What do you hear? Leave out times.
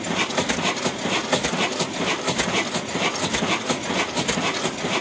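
Old 20 HP single-cylinder stationary diesel engine running steadily, with a fast, even clatter of its working strokes.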